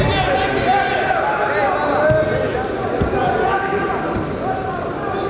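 Heavyweight Greco-Roman wrestlers grappling on the mat, with a few dull thuds of bodies hitting it, under men's voices shouting.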